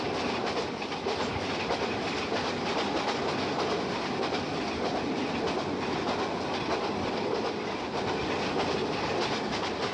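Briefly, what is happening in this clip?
Bangladesh Railway's Mohanagar Godhuli passenger train running along the track, a loud, steady noise of wheels on rails.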